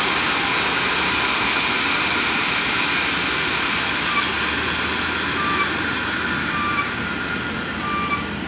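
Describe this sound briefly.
Amtrak ACS-64 electric locomotive and its train standing at the platform, the locomotive's equipment giving a steady, even hum and hiss.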